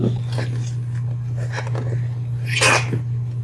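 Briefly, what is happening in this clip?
Boxer mother and puppies playing.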